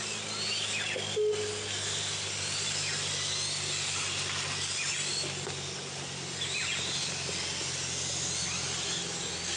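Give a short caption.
Several electric 1/8-scale RC motorcycles race past, their motors whining and rising and falling in pitch as they speed up and slow down through the corners. Short beeps at one pitch cut in a few times and are the loudest sounds.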